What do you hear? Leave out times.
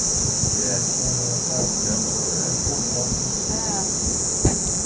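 Crickets and other night insects chirping: a high, evenly pulsing trill over a steady high buzz.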